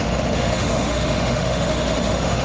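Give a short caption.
Heavy sanitation trucks' diesel engines running steadily at low speed as the fleet rolls past, with indistinct voices of onlookers in the background.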